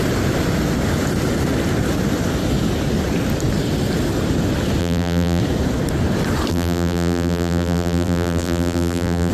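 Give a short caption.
River current rushing over a shallow riffle, a steady wash of water, with wind buffeting the microphone.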